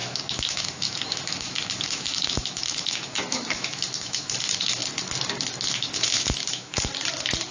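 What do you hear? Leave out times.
Hot sesame oil sizzling as mustard seeds and urad dal fry for a tempering, with many sharp pops of spluttering through a steady hiss.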